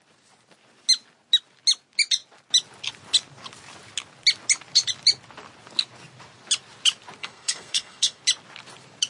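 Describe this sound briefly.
Rabbits chewing carrot sticks and greens.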